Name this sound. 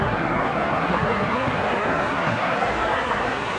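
surf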